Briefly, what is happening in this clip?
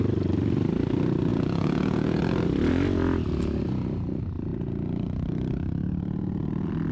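Trail motorcycle engine running under load, its revs rising and falling, over a heavy rumble of wind on the microphone. Late on, the revs swing up and down several times in quick succession.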